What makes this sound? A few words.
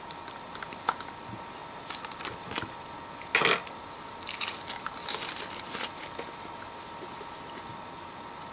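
plastic wrap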